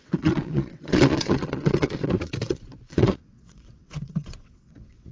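A burst of rattling and knocking from handling inside a fishing boat, lasting about three seconds, with a sharp knock near its end, followed by a few single soft knocks.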